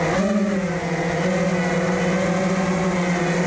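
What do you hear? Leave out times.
Armattan Rooster FPV racing quadcopter's brushless motors and propellers whining, heard from the GoPro on board.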